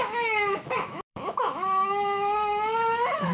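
A young child crying: a short cry, then after a brief break a long, high, held wail.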